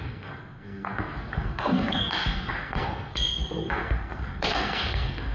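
A table tennis rally: the ball clicking sharply off bats and table in quick succession, with short high squeaks of shoes on the hall floor about two and three and a half seconds in.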